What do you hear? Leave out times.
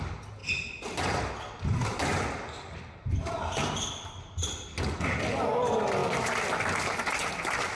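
A squash rally: rackets striking the ball and the ball smacking the walls and glass in quick irregular succession, echoing in the enclosed court, with short high squeaks from shoes on the wooden floor.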